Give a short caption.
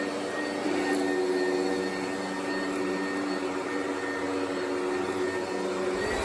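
Oreck XL upright vacuum cleaner running steadily with a constant motor whine as it is pushed over carpet.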